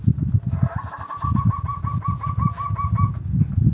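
A bird calling in the background: a rapid run of about a dozen short, repeated notes, about five a second, starting about a second in and stopping a little past three seconds. Underneath, soft knocks and rubbing of thin bamboo strips being woven by hand.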